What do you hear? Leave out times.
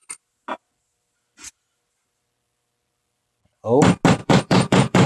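A few faint clicks and taps of small steel stamps and the silver bar being handled.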